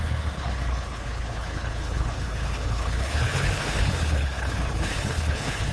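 Car engine running, a steady low rumble with a hiss of noise over it.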